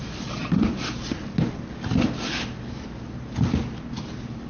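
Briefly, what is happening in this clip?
Hands kneading oiled whole wheat dough in a bowl.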